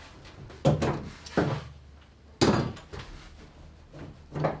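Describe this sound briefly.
Irregular knocks, clunks and short scraping sounds of hands-on woodworking: plywood deck panels and metal clamps being handled and set onto a wooden boat's deck framing.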